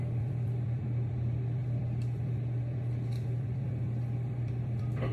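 A steady low hum, like a running fan or appliance, with a faint click near the end.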